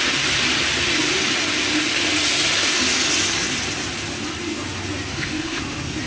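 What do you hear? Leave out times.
Vegetables sizzling in a hot metal wok.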